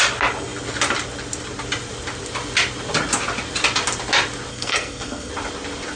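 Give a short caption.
A metal spoon scooping pancake batter, tapping and scraping against a plastic mixing bowl and a non-stick frying pan in scattered sharp clicks.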